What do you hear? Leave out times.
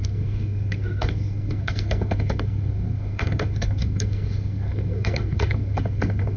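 Typing on a computer keyboard: irregular keystrokes in short runs with pauses, over a steady low hum.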